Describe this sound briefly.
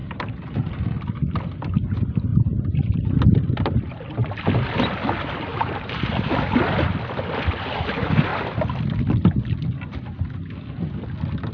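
A wet 3-ply shrimp net hauled by hand over the side of a wooden boat: scraping of net and rope on the gunwale with small knocks, over a low rumble of wind on the microphone.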